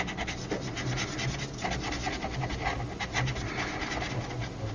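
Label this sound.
felt-tip pen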